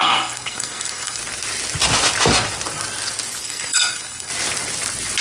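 Lemon chicken sauce simmering in a frying pan with a faint sizzle, broken by a few short knocks and a clink of kitchen utensils, the loudest knock right at the start.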